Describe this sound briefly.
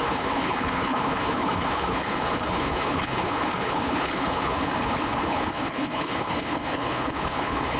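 A small passenger ride train running along, with a steady mechanical hum and rattle.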